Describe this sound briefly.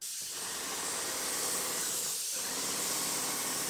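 Airless paint sprayer in use: the spray gun hissing as it atomises paint, with the pump's drone underneath.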